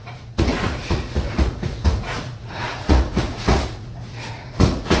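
Boxing gloves punching a hanging heavy bag: a string of irregularly spaced hits, the strongest coming in quick pairs and threes like combinations.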